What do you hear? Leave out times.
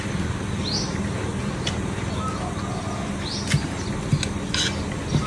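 Spoon and fork clinking and scraping against a ceramic plate of rice while eating.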